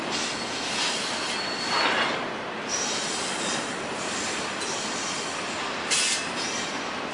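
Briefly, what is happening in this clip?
Union Pacific double-stack container freight train rolling past: a steady rumble of steel wheels on rail with short clicks from the cars, and brief high-pitched wheel squeals.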